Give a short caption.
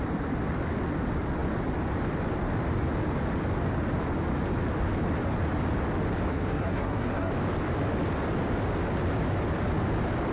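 The motor and propeller of a radio-controlled TopFlite Cessna Skylane scale model in flight, heard from a camera on its fuselage as a steady drone under heavy wind rush.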